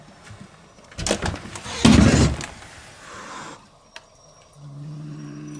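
A door being opened: a knock, then a loud thump with a short rushing scrape, and a softer rush after it. About four and a half seconds in comes a short, low, steady hum lasting about a second.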